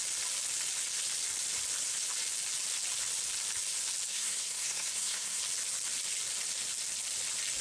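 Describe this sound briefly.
Heavy rain falling in a steady, dense hiss.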